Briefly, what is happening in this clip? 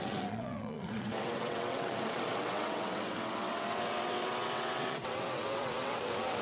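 Demolition derby car engines revving hard, their pitch rising and falling again and again, with sudden sharp crashes of car-on-car hits.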